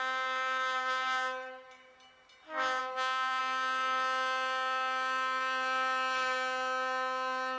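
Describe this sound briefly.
Conrail freight locomotive's air horn sounding for the crossing: a brief blast, two long blasts, a short one and a final blast.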